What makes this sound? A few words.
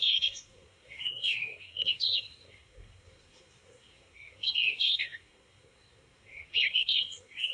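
bird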